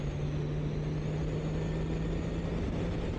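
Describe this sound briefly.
Kawasaki Z900's 948cc inline-four engine running at a steady cruise under wind rush.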